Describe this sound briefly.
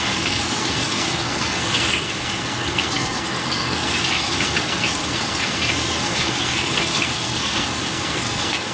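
Pot of water boiling on the stove: a steady rushing noise with a low hum underneath.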